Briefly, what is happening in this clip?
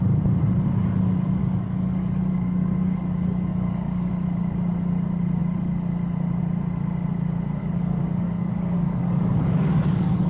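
A vehicle engine running steadily at an even speed.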